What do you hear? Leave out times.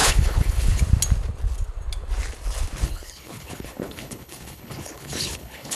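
Heavy canvas hot tent being taken down and folded.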